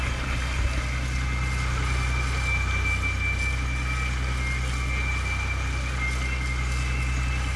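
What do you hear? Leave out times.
A sportfishing boat's inboard engines running steadily at low speed, a continuous low drone with water rushing along the hull.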